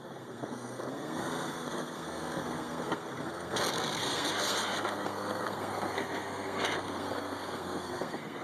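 Dirt bike engine revving up and down as the bike rides, heard at a distance under heavy wind buffeting on the microphone, loudest about three and a half seconds in.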